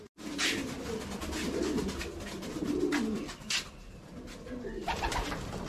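Domestic pigeons cooing, several birds overlapping in low warbling calls, with two short sharp noises among them.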